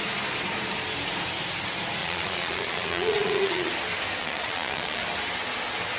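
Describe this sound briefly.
Shower running.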